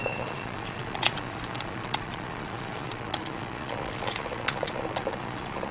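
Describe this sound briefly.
Screwdriver backing small screws out of a circuit board in a plastic indicator housing.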